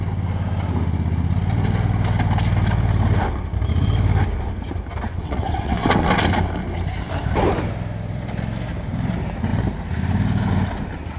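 Engine of an Amphicat amphibious ATV fitted with tracks, running and revving up and down as it drives over rough ground. A few sharp knocks and rattles come around the middle.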